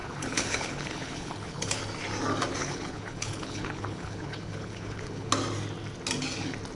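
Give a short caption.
Spiced egg-curry gravy boiling steadily in a metal kadai.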